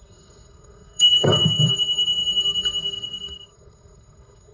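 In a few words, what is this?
metal casting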